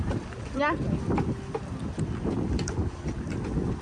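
Wind rumbling on the microphone under faint voices, with a short spoken "yeah" about a second in.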